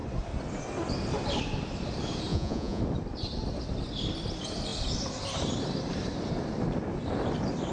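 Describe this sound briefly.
Go-kart being driven hard around an indoor track, heard from a camera mounted on the kart: a continuous rough rumble and rattle of the kart, with several short high squeals from the tyres sliding through the corners.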